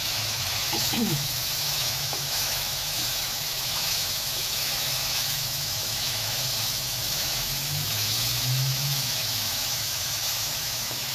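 Chicken karahi masala sizzling in oil over high heat while a wooden spatula stirs and presses it in an aluminium pan; this is the bhuna stage, as the oil separates from the masala. A brief voice sound comes about one and a half seconds in.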